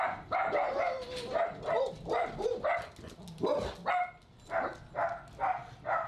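A dog barking over and over, about two loud barks a second.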